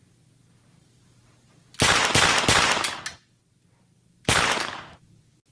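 Gunshots: a rapid string of about four shots about two seconds in, each with a decaying ring, then a single shot about two and a half seconds after the first.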